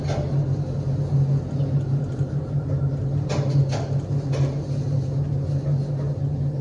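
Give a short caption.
Otis SkyRise traction elevator car descending at speed, heard from inside the cab: a steady low rumble of the car travelling down the hoistway.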